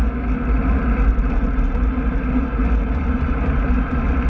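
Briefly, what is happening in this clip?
Steady wind noise on a handlebar-mounted action camera's microphone, heaviest in the low end, mixed with the hum of road-bike tyres rolling on asphalt at speed.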